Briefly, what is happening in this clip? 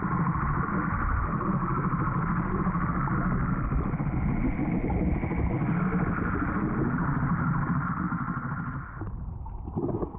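Steady, muffled underwater drone picked up through an action camera's waterproof housing, with nothing in the upper treble.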